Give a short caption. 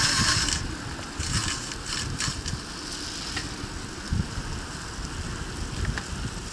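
Wind rumbling on the microphone of a camera riding on a moving bicycle.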